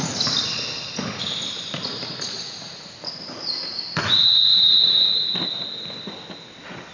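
Sneakers squeaking on a hardwood gym floor and a basketball bouncing during play. About three and a half seconds in, a referee's whistle blows one long blast, the loudest sound, signalling a stop in play.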